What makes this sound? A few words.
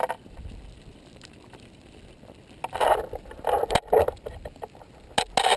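lava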